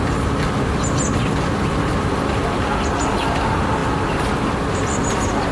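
Steady low hum of city ambience with a few short, high bird chirps, about three in all, spread through.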